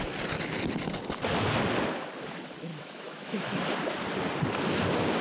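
Small waves breaking and washing up over a sandy shore, swelling twice as each wave runs in. Wind catches the microphone.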